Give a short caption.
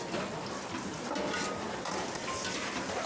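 Kitchen work sounds: dishes and utensils clinking and knocking over a steady background hum.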